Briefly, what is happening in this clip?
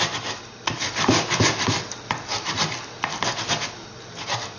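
Halved tomato being grated on a flat stainless-steel grater over a plate.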